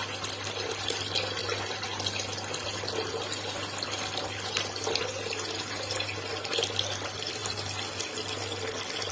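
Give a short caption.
Water running steadily in an aquarium over a low pump hum; the hum drops out briefly a few times.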